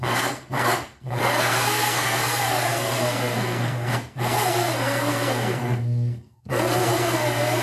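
Corded electric drill with a 5-inch hole saw cutting into a plywood ceiling. It starts with a few short bursts on the trigger, then runs steadily, its pitch wavering as the teeth bite. It stops briefly about five and a half seconds in and starts again.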